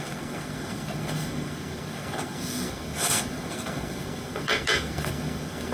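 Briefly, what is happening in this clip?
Desk sounds of pens being handled while studying: several sharp clicks and taps of pens set down on and picked up from the desk.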